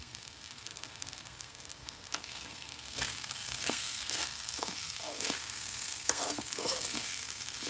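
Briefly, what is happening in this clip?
Fried rice sizzling in a metal wok as a metal spoon stirs and scrapes it, with frequent sharp clicks of the spoon against the pan.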